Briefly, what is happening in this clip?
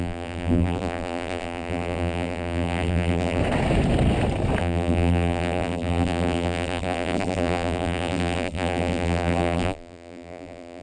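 Mountain bike descending a rocky gravel trail, heard through an action camera's microphone: wind rumbling on the mic with tyres crunching over loose stones and the bike rattling over bumps.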